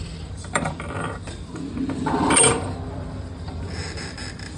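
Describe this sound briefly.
Homemade rebar door latch being worked by hand: metal rattling and clicking as the bar slides and the ring turns.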